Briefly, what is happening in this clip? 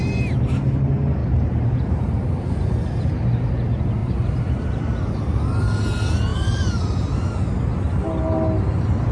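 Micro FPV quadcopter's BetaFPV 1102 13500kV brushless motors with 40 mm tri-blade props, heard faintly in flight as a thin whine that rises and falls in pitch with throttle changes, over a steady low rumble.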